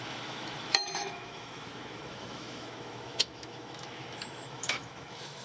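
A metal clank with a short ringing as a hinged steel cover plate on a Cat D10R bulldozer is shut, about half a second in. Two sharper clicks follow from the cab door and its latch, over a steady background rumble.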